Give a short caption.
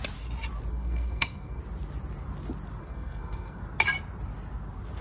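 Steel kebab skewers and a knife clinking and scraping against each other and a wooden board, with a few sharp clinks standing out now and then.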